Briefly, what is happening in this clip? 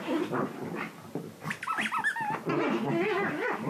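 Small dogs play-fighting.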